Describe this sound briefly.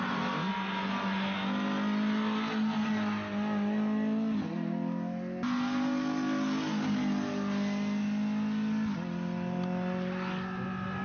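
Renault Clio Cup race car's four-cylinder engine driven hard, its revs climbing and dropping again and again through gear changes and lifts for corners. It is heard in four separate passes, each breaking off abruptly.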